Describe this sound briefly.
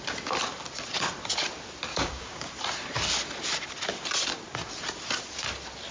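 Tarot cards being gathered up from a table and shuffled by hand: faint, irregular card clicks and slaps.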